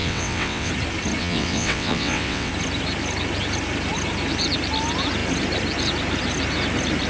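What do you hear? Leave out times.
Outdoor wildlife ambience.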